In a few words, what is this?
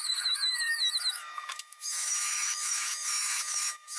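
chainsaw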